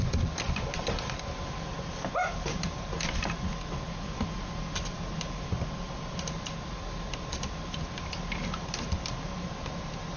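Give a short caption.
Typing on a computer keyboard in quick runs of keystrokes.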